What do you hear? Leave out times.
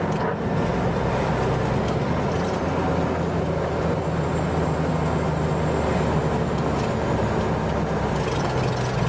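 Steady engine and road noise of a vehicle driving behind a fire company rescue truck, heard from inside the following vehicle.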